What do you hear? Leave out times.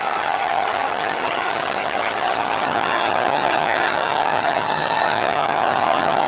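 Crowd of protesters shouting over one another: many raised voices at once, with single yells standing out from the din.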